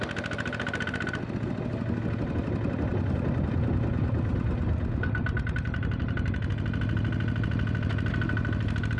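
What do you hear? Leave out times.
Kubota ZT155 single-cylinder diesel engine of a two-wheel walking tractor running steadily while it hauls a trailer loaded with rice sacks. A high steady whine comes and goes over the engine's rumble.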